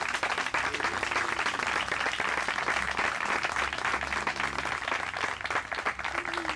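A crowd applauding, a dense patter of many people's hand claps that thins and dies away near the end.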